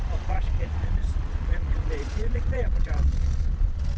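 Indistinct speech from a man talking to a driver at a car window, over a loud steady low rumble of road traffic and wind on the microphone.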